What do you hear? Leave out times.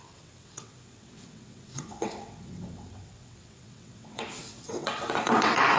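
Small metal chainsaw-shaped keychain and its carabiner clip being handled on a wooden table: a few light clicks.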